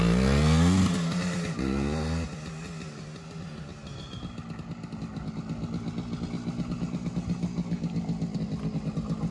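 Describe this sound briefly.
Harley-Davidson 175 two-stroke single-cylinder dirt bike running with its exhaust baffle removed. It is ridden and revved, the engine note rising and falling again and again.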